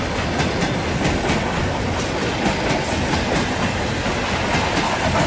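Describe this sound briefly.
ED2T DC electric multiple unit passing close by, its wheels clattering over the rails.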